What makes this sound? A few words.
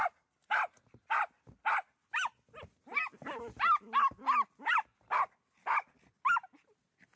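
dog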